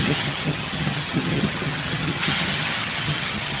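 Wind buffeting a phone microphone outdoors, heard as irregular low rumbles over steady street noise.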